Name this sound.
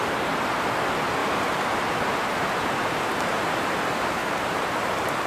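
wind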